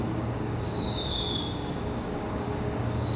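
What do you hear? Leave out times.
Woodland ambience.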